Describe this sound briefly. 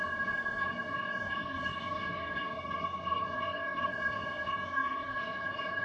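BNSF freight train rolling past.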